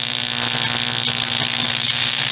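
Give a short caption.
TIG welding arc buzzing steadily while a crack in a two-stroke dirt bike's engine case half is welded.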